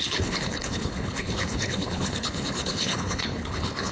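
Whole nutmeg being grated on a small hand rasp: a quick run of short scraping strokes, strongest in the first second.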